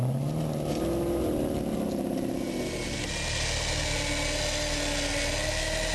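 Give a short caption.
Off-road 4x4 engine revving.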